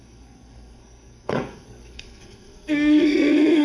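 A sudden thump about a second in, then a person lets out a long vocal sound held at one steady pitch for over a second, right after drinking from the glass.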